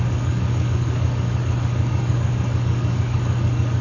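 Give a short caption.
A machine running steadily: a low, even drone with a fast pulse, and a faint hiss above it.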